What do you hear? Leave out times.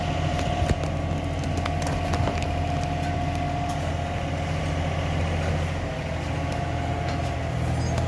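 An engine running steadily, a low drone that shifts slightly in level a few times, with a few light clicks over it.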